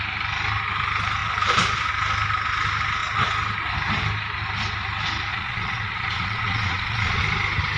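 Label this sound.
tractor engine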